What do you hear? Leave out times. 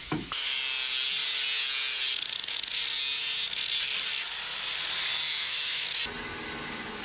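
A hand-held angle grinder with a sanding disc screeches against the edge of a wooden plank.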